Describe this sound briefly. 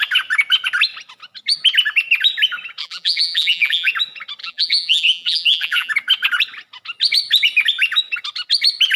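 Caged decoy bulbul calling: rapid, chattering chirps in long runs with short breaks.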